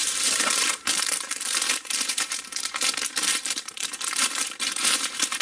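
Clear plastic bag around plastic model-kit sprues crinkling and crackling as the parts are handled through it.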